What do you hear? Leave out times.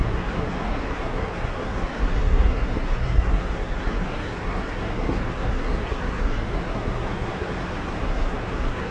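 River water rushing steadily.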